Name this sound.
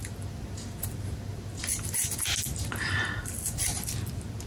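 meat cutting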